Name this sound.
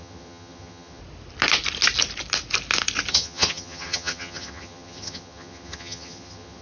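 slime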